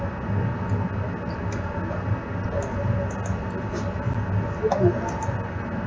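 Steady low hum of room noise with a few faint, short clicks scattered through it, a little clearer about five seconds in.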